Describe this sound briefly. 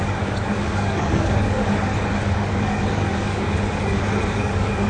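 Steady low machine hum, an unchanging drone.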